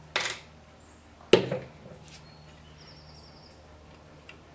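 Metal hand-tool handling on a cylinder head: a short scraping swish near the start, then a sharp metallic click about one and a half seconds in.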